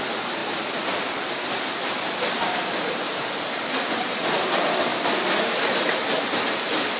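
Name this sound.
running water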